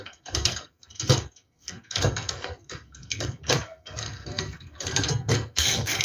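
Pliers twisting a wire tie tight around wooden slats: a run of irregular clicks, scrapes and knocks of metal on wire and wood, with a brief harsher scrape near the end.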